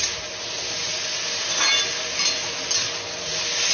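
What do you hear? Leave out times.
Vegetables frying in oil in a metal kadai, a steady sizzle, while a metal spatula stirs them and scrapes and knocks against the pan with sharp clicks now and then.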